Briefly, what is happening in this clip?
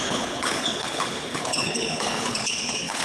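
Badminton play in a large sports hall: shoes squeaking on the wooden court floor and shuttlecocks being struck by rackets.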